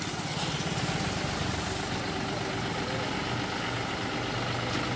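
John Deere tractor's diesel engine running at low revs, with a fast, even firing pulse, as the tractor is driven down the ramp off a truck deck. The engine has no silencer fitted.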